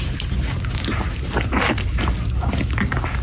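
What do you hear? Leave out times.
Newborn kunekune piglets suckling at a sow's teats: scattered small smacking and snuffling noises with a few brief squeaks, over a low rumble.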